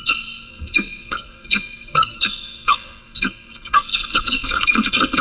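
Peregrine falcons calling: sharp, piercing calls about twice a second, breaking into a fast run of many calls from about two-thirds of the way in, as a second falcon comes in during a prey hand-over.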